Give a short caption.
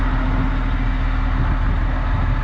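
Caterpillar 345B excavator's diesel engine idling steadily.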